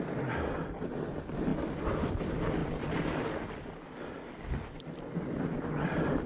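Steady noise of a fat bike being ridden along a trail, its wide tyres rolling over the ground.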